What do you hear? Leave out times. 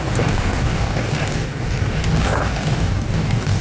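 Potato-and-semolina squares deep-frying in a pan of hot oil: a steady sizzle.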